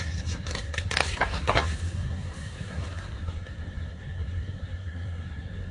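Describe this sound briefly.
Pages of a hardcover picture book being turned and handled.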